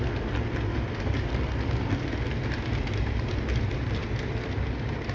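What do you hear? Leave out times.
Model train running on its sectional track: a steady low rumble from the motor and rolling wheels, with light clicking as the cars cross the rail joints.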